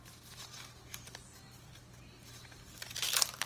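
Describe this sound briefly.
A 2019 Topps Gypsy Queen baseball card pack being torn open, its wrapper crinkling in several short bursts.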